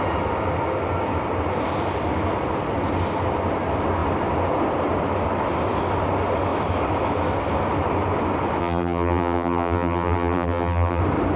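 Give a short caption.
Steady running noise of an MTR M-Train heard inside the passenger car: rumble and hum of the wheels and motors in the tunnel.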